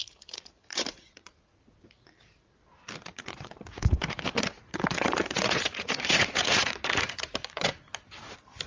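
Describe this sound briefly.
Paper sachet of baking soda being handled and torn open.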